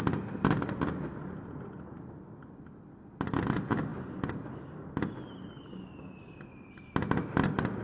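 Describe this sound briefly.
Fireworks going off: a dense string of bangs and crackles.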